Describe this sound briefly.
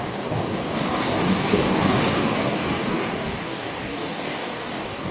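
Sea waves washing against shoreline rocks.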